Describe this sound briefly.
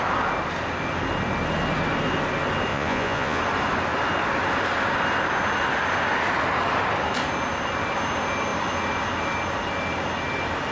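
Steady running of heavy construction machinery, the diesel engines of a crane and a semi tractor, as a precast concrete guideway segment is lifted. A faint, evenly pulsing high beep runs through it.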